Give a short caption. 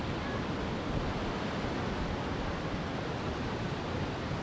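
Steady rushing noise with no distinct events, heaviest in the low end.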